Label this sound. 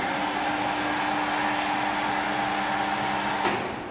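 cooking machine motor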